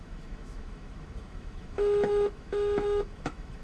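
Virginia-class submarine's diving alarm sounding two blasts, starting about two seconds in. Each is a loud, steady-pitched tone of about half a second, the signal for the boat to submerge, over a low steady background hum.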